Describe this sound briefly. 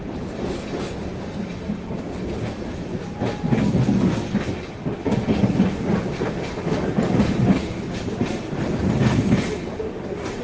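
Passenger train's wheels running on the rails, heard from an open coach door, with clickety-clack over rail joints.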